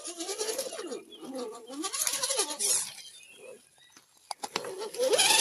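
Electric motor and gears of a Carson RC rock crawler whining, the pitch rising and falling as the throttle is worked, with a gritty crunch of the tyres on gravel swelling twice, about two seconds in and near the end.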